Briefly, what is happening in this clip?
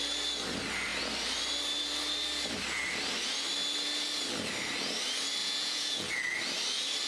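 WEN 5662 13.5-amp electric snow thrower running while it is pushed through heavy snow.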